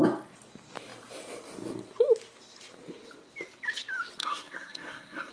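Corgi puppies whimpering and squeaking: a short yelp about two seconds in, then a run of quick high squeaks that fall in pitch, with a few sharp clicks among them.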